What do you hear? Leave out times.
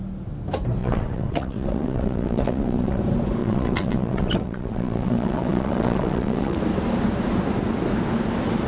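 The barn's feeding-system machinery running steadily after being switched on at its push-button panel.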